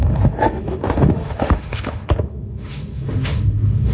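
Handling knocks and clicks as a phone camera is set down and propped among plastic and glass bottles on a bathroom counter: several sharp taps and bumps in the first couple of seconds, then quieter rustling.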